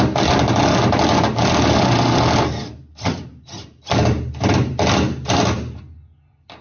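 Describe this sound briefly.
Cordless DeWalt impact driver hammering on a seat-belt anchor bolt in a car body to break it loose.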